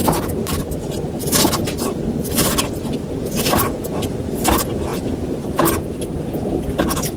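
Kitchen knife slicing a raw salmon fillet on a cutting board: several sharp taps as the blade meets the board, about a second apart, between soft slicing scrapes.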